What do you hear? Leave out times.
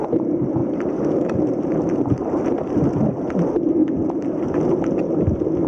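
Muffled underwater sound from a camera held below the surface: a steady low rushing with scattered faint crackles and ticks.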